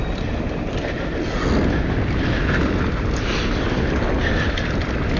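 Mountain bike descending a sandy dirt trail at speed: a steady low rumble of wind buffeting the microphone over the tyres running on loose sand and dirt.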